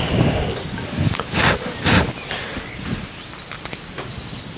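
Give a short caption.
Scattered light clinks and knocks of a cast-iron Dutch oven and its wire bail handle as it is handled and greased by hand, over a faint hiss.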